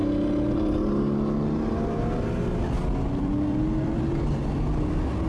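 Nissan Skyline's engine heard from inside the cabin, pulling under acceleration: its note climbs slowly, drops back once partway through as it shifts up, then climbs again.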